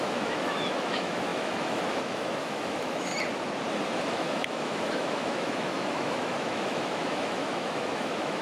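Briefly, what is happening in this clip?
Steady rush of sea surf breaking on the beach.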